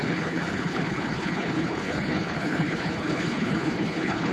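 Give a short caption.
Steady roar of a commercial kitchen's wok range and exhaust hood running.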